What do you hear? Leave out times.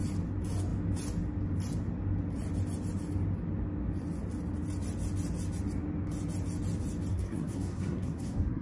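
A nail file rasping across fingernails in repeated back-and-forth strokes with short pauses, over a steady low hum.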